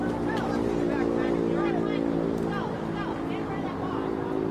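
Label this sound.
voices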